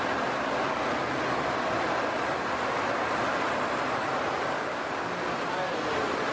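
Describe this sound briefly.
Steady, even rumble of Lionel O-gauge model trains running on three-rail tubular metal track, with voices of people chatting mixed in.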